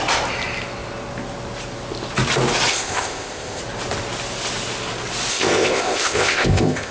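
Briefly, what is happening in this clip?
Cardboard box flaps rustling and a gas string trimmer knocking against them as it is rummaged for and lifted out of a large shipping box, in three separate bursts of clatter; the loudest.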